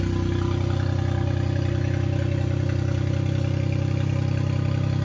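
Turbocharged Daihatsu Mira engine idling steadily and loud, running on just a newly made downpipe with no further exhaust.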